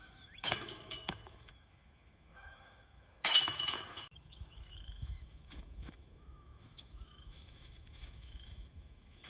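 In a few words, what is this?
disc golf basket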